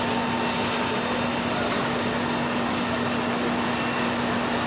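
Heavy diesel equipment running steadily: fire apparatus pumping a water stream and a demolition excavator. It makes a constant drone with a steady hum under an even hiss.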